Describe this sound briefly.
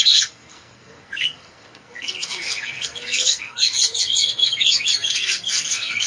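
A flock of budgerigars chattering: a dense, continuous mix of high chirps and warbles.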